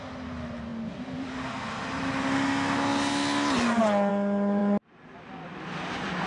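Rally car engine at high revs approaching and passing close by, its note climbing as it nears and dropping in pitch as it goes past. The sound cuts off abruptly about four and a half seconds in, and another rally car's engine swells up as it approaches.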